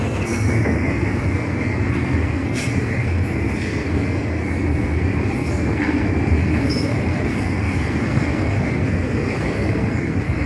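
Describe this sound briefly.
Double-stack container freight train passing close by at speed: a loud, steady rumble of wheels on rail.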